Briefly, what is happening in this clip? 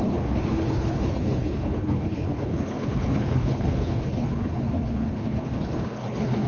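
MTR M-train electric multiple unit running along the platform.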